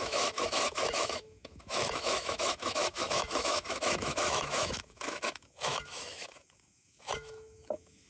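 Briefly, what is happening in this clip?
Carrot grated on a metal box grater resting on a wooden board.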